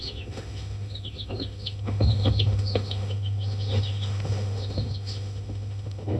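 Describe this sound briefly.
Two-week-old chicks peeping in quick runs of short, falling chirps.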